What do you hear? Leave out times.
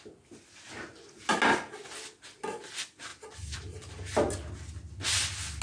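A kitchen knife and bowls being handled and set down on a wooden cutting board: a few knocks and clatters.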